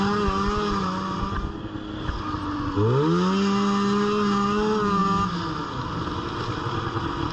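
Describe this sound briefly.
Snowmobile engine running under way, its pitch climbing and levelling off again and again as the throttle is opened and eased.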